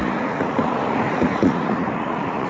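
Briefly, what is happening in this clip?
Passing road traffic.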